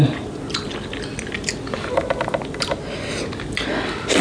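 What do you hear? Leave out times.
Close-miked chewing of soft fufu dipped in egusi soup, with many small wet clicks and smacks of the mouth.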